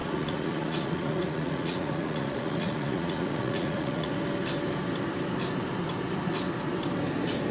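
Cabin noise inside a car in slow city traffic: a steady low rumble of engine and road with a faint hum. Frequent irregular scratchy ticks come about three times a second.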